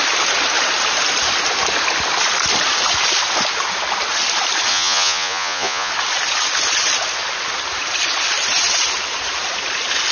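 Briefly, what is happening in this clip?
Shallow creek water running and trickling over rocks, with a few sharp clicks.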